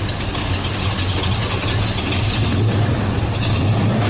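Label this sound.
car engine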